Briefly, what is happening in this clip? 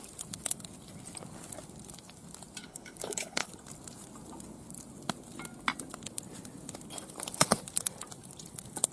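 A wooden spoon stirring beef stew in a cast iron cauldron, with scattered sharp clicks and pops from the wood fire burning under the pot.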